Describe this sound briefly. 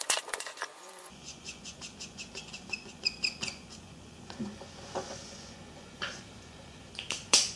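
Light plastic clicks and taps from felt-tip markers and a small UV-resin piece in its clear plastic mold being handled and drawn on.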